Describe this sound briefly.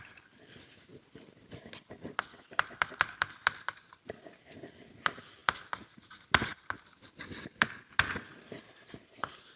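Handwriting on a lecture board: bursts of quick taps and short scratching strokes as a formula is written out, with brief pauses between the bursts.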